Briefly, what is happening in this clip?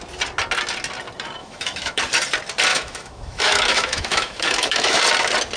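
Aluminium foil windscreen crinkling and rattling as it is handled and set up around a camp stove.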